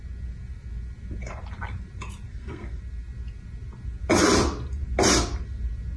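A person gives two short coughs about a second apart, near the end, with a few faint clicks before them.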